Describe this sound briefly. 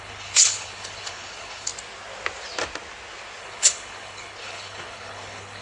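A thin clear polycarbonate RC car body being handled and flexed, giving scattered sharp plastic clicks and crackles.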